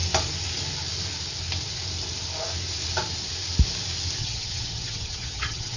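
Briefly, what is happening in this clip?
Vegetables and rice frying in hot oil in a wok-style pan, a steady sizzle. A slotted spatula stirring through them gives a few sharp clicks and scrapes against the pan.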